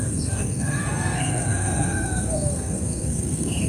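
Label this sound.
rooster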